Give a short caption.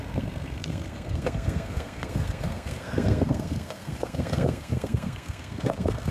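A bicycle being ridden on asphalt.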